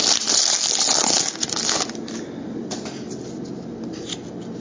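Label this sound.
card pack wrapper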